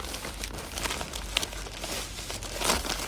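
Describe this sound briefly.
A black plastic mailing satchel is cut open with scissors and crinkled as the paper-wrapped parcel inside is pulled out. The crackling goes on throughout, with a few sharp, louder crackles.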